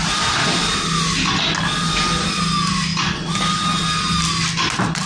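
Clicks and knocks from the plastic housing and LCD screen of a Satlink WS-6980 satellite meter being handled during disassembly, the sharpest about four and a half seconds in. Under them runs a steady hum with a whine that recurs about every second and a half.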